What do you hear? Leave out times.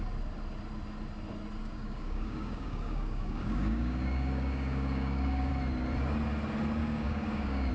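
Car engine revving up and easing off again and again as the car crawls over a rough, rain-damaged dirt road, over a heavy low rumble from the car.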